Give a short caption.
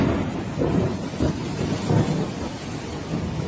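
Thunder from a close lightning strike.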